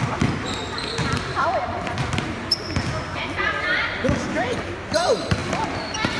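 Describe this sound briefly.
Youth basketball game: a ball bouncing on the court floor amid players and spectators calling out, with a brief shrill high sound.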